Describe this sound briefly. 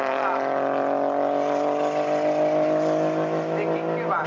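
A racing kei car's small 660 cc engine running hard at speed.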